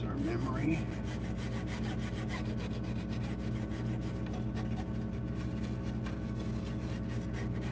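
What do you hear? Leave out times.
Toothbrush scrubbing a laptop circuit board wet with isopropyl alcohol: a continuous run of quick bristle strokes, over a steady low hum.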